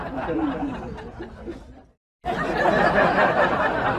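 Muffled people's voices with some laughter. The sound cuts out briefly about two seconds in, then carries on.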